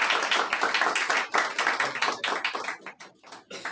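Applause from a small group: many hands clapping together, thinning to a few scattered claps about three seconds in and dying away.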